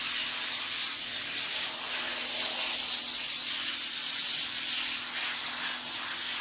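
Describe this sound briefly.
Gravity-feed paint spray gun spraying paint onto a wall: a steady hiss of compressed air and atomised paint.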